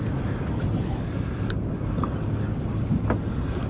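Steady low hum of a boat motor running over wind and water noise, with a few faint clicks.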